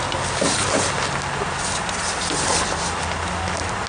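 Hand-working noises as a fuel hose is worked loose on a compact tractor's fuel tank: a few scattered light clicks and knocks over a steady low hum.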